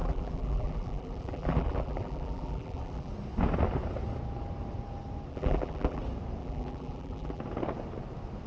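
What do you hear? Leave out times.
Aerial fireworks shells bursting over the sea, each a sharp boom with a rolling echo.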